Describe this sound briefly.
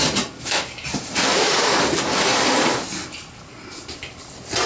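Box knife slitting packing tape on a cardboard box.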